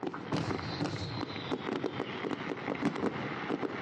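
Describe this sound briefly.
Fireworks display: a dense, continuous barrage of shell bursts and crackling, with a series of high whistles that fall in pitch.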